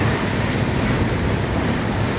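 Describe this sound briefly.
Train running over a steel truss bridge, heard through an open carriage window: a loud, steady rumble of wheels on the rails and bridge with wind on the microphone.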